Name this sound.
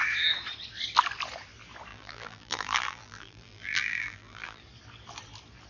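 footsteps in water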